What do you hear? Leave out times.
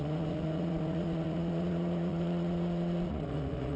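Exhaust note of a VW Golf 5 GTI's 2.0-litre turbocharged four-cylinder through a custom 3-inch (76 mm) stainless-steel exhaust with a sports catalytic converter, heard at the tailpipe while driving.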